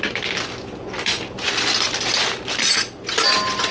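Loose metal exhaust-kit hardware, such as clamps and hangers, being handled: clinking and rattling with several sharp knocks, and one piece rings briefly near the end.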